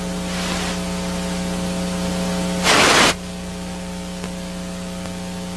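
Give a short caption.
Dead television broadcast audio after the feed was knocked out by the earthquake.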